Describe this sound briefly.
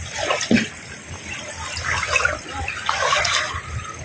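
Water splashing and dripping on a wet surface around a catch of small fish.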